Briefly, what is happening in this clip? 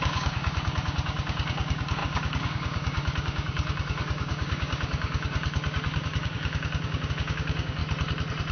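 Kubota two-wheel hand tractor's single-cylinder diesel engine chugging steadily while it plows a flooded rice paddy.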